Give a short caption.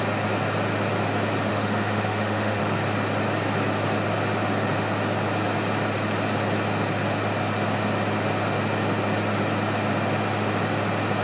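Steady cabin noise of a Dornier 328 airliner in flight: an even drone of engines and rushing air with a constant low hum.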